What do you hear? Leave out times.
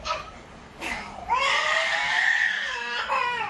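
Toddler crying hard in a tantrum.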